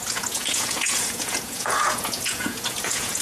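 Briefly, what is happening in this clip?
Plastic meat rakes tearing through a smoked pork shoulder on a wooden cutting board: quiet, irregular wet tearing and scraping strokes, the meat tender enough to pull apart easily.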